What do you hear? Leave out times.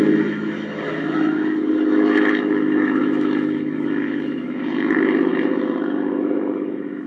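A motor vehicle engine running.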